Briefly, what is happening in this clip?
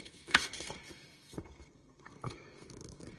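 Pages of a paper catalogue being turned and handled.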